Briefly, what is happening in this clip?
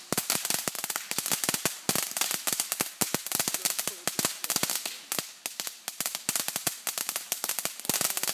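Ground fountain firework hissing as it sprays sparks, with rapid, dense crackling pops.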